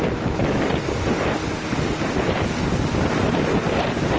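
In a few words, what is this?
wind and waves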